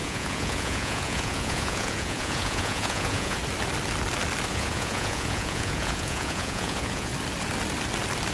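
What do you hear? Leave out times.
Steady rain falling on a city street.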